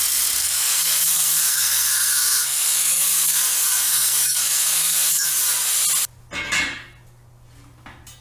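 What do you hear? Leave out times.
Angle grinder with a nearly worn-out flap disc grinding steel to shave high spots, so the axle truss sits flush on a Ford 10.5 axle; it runs steadily.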